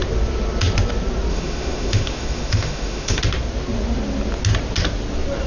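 Slow typing on a computer keyboard: about a dozen separate, faint keystrokes at uneven intervals, as the word "successfully" is typed out letter by letter.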